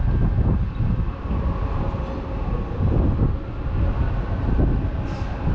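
Wind buffeting the camera's microphone: a loud, gusty low rumble that swells and dips.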